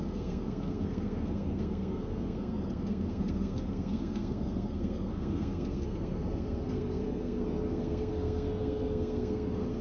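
Steady drone of an airliner's engines and airflow heard inside the passenger cabin, with a steady hum that grows stronger about six and a half seconds in.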